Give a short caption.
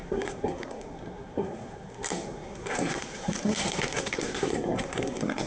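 Crinkly plastic wrapper of an ice-cream biscuit being handled, with irregular crackles.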